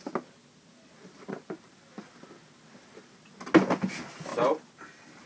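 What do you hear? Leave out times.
Sneakers and a cardboard shoebox being handled: scattered light taps and knocks.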